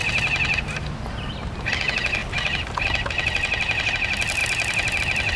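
Insects buzzing in the summer trees: a steady, rapidly pulsing high drone that breaks off about a second in and comes back about a second later. A couple of faint clicks come soon after it returns.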